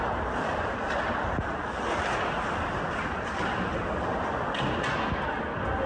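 Ice hockey play in an indoor rink: a steady scraping wash of skates on the ice, broken by a few sharp clacks of sticks on the puck, the loudest about one and a half seconds in and two more close together near the end.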